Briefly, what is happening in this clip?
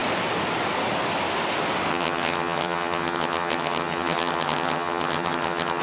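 Whitewater river rapids rushing: a loud, steady, even churning of fast-moving water below a waterfall.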